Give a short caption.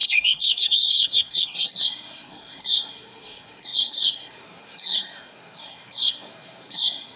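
Lombok yellow white-eye (kecial kuning, a Zosterops white-eye) calling.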